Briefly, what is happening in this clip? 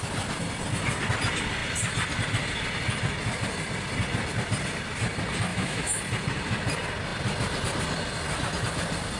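BCNAHL covered freight wagons rolling past close by: a steady rumble of steel wheels on the rails, with scattered clicks and clatter from the wheels over the rail joints.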